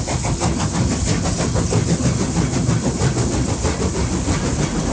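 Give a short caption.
A train running, with a fast, even clatter of wheels.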